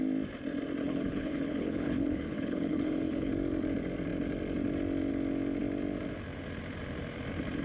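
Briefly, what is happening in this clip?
Motorcycle engine running steadily under way, its note wavering slightly, with a low rush of wind noise underneath.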